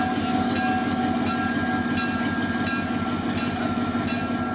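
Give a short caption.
Diesel-electric locomotive running steadily, with a steady high whine over the engine note.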